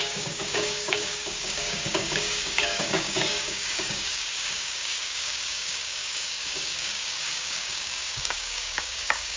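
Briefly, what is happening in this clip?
Stir-fry sizzling hard in a hot Weber wok while wooden spatulas scrape and clack against the metal as the food is tossed.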